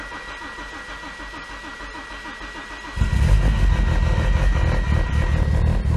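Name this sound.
car engine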